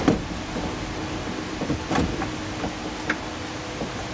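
A few short clicks and knocks as a car's gauge cluster is handled and pushed into place in the dashboard, over a steady background hiss and hum.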